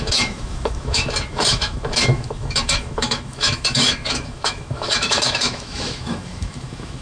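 Metal clinks and rattles as a Petromax cast-iron Dutch oven is lifted off a steel rack by its wire bail handle: many sharp clanks for about six seconds, then fewer and fainter ones near the end.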